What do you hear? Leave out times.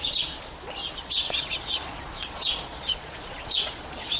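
A flock of California quail feeding, giving a continuous patter of short, high chips and clucks.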